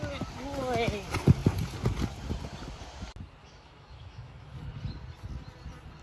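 Horse's hoofbeats on a sand arena as it lands from a small cross-pole jump and canters on, with a loud thud about one and a half seconds in and a person's short call over the first two seconds. A little over three seconds in the sound drops to fainter, more distant hoofbeats.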